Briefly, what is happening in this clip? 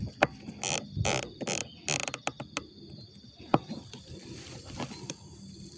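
Irregular clicking and light rustling from an air rifle and its scope camera being handled while aiming.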